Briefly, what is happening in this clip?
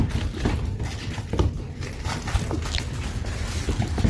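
Eight-week-old F1B mini goldendoodle puppies playing: small dog sounds mixed with many scattered clicks and scuffs as they tussle over plush toys on a hardwood floor.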